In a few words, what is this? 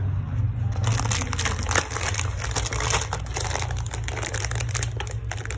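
plastic bag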